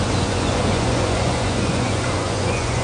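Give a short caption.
Steady wind blowing with birds singing.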